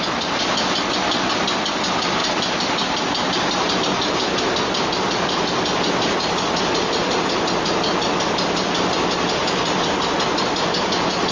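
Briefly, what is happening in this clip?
Stationary engines running.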